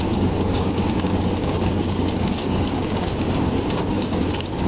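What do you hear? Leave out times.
Steady rushing and splashing of water along the hull of a pole-and-line tuna boat over the low hum of the vessel's engine.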